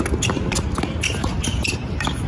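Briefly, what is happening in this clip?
Tennis rally on a hard court: several sharp pops of racket strikes and ball bounces, with sneakers scuffing and squeaking between shots.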